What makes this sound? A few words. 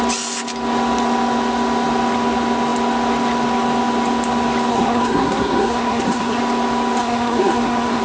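electric motor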